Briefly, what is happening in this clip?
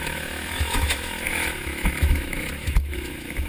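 Honda CRF150F's single-cylinder four-stroke engine running and revving up and down on a rough trail, heard through a helmet-mounted camera, with frequent low buffeting thumps on the microphone.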